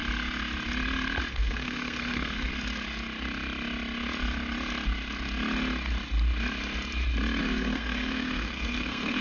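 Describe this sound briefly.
Dirt bike engine running at low speed on a rough climb, its pitch rising and falling with the throttle, with a steady low rumble from the bike shaking over the ground.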